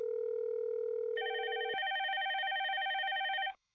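Ringing tone of a softphone call to extension 102 waiting to be answered: a steady lower tone, joined by a higher one about one and a half seconds in; the lower drops out at about two seconds and the higher stops shortly before the end.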